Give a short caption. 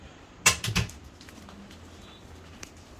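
Kitchen cabinet being handled as a serving tray is taken out from behind its glass doors.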